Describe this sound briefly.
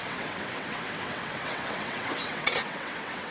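Steady rushing workshop noise with light metal clinks and taps of small tools being handled on a steel workbench.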